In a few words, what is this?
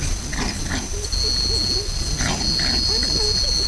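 fox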